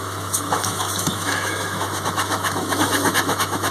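A coin scratching the silver latex coating off a paper scratchcard in quick, repeated strokes, faint and steady.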